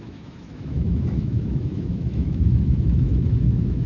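Thunder rumbling: a deep roll swells about a second in and stays loud, over a faint steady hiss of falling rain.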